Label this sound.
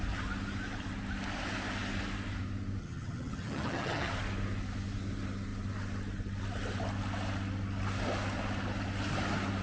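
sea waves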